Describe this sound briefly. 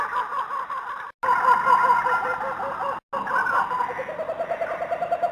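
Recorded animal calls played on a loop for a robotic animal display.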